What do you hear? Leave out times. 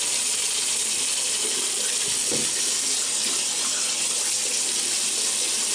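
Bathroom tap running steadily into a sink while water is worked into a bearded face to soften the stubble before shaving.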